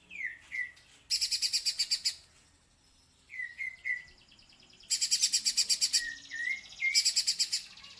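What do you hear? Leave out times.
Caged pijantung gunung (a spiderhunter) singing.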